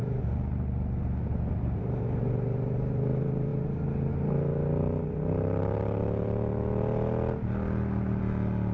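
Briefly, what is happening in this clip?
Motorcycle engine running under way at road speed.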